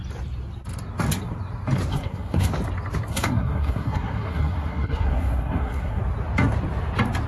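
Footsteps on a travel trailer's fold-out metal entry steps, with a series of sharp knocks and rattles as a man climbs in and out of the camper. The steps have no stabilizer under them, only the corner jacks and tongue jack down.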